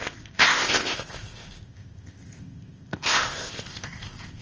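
Dry fallen leaves crunching and rustling in three short bursts, at the start, about half a second in, and just past three seconds in, as the leaf litter is scraped through to find fallen coffee cherries.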